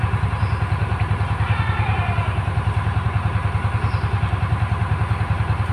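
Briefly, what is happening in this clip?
A small engine running steadily at an even speed, with a few faint short chirps over it.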